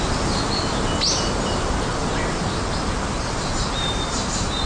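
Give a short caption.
Small birds chirping on and off over a steady low background noise.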